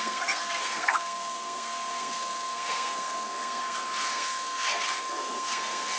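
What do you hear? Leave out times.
Pressure washer jet spraying water onto a pontoon boat's bench seat cushions: a steady hiss of spray with a steady high whine over it.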